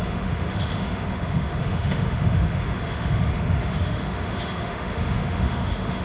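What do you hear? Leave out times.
Strong wind buffeting the nest cam's microphone: a low rumble that swells and eases in gusts.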